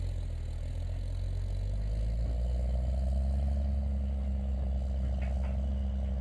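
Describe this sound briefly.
John Deere 9400 tractor's large six-cylinder diesel engine running hard, pulling a loaded hydraulic scraper through dirt.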